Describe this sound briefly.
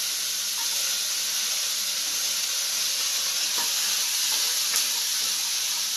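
Chopped carrots, onions and green beans sizzling steadily in melted butter in a nonstick kadai, with a few light scrapes of a wooden spatula stirring them.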